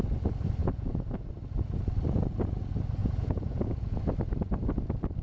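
Heavy wind buffeting on the helmet microphone of a moving Harley-Davidson motorcycle, in rapid irregular gusts over the steady low rumble of its V-twin engine.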